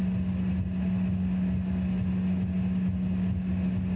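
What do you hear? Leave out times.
Steady drone inside the cabin of an Embraer ERJ-135 regional jet taxiing with its engines at idle.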